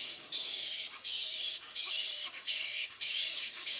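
A roosting colony of fruit bats (flying foxes) screeching en masse: a dense, high-pitched chorus that comes in surges broken by brief pauses about twice a second. The colony is growing active at dusk before flying out to feed.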